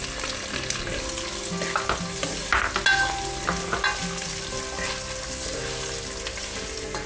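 Chopped onions sizzling as they fry in hot oil in a ceramic-coated pot, stirred with a spatula. A few sharp knocks of the spatula against the pot stand out, the loudest about two and a half to three seconds in.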